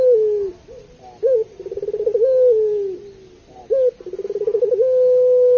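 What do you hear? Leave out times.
Ringneck dove of the puter pelung type cooing.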